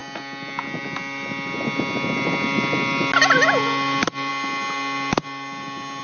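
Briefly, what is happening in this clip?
A pneumatic brad nailer firing into pine boards.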